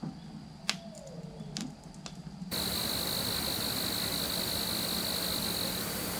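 A few faint handling clicks and knocks. Then, about two and a half seconds in, a steady chorus of crickets starts, holding one unbroken high trill over a constant hiss.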